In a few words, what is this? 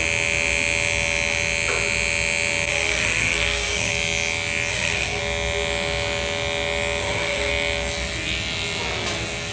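hair clippers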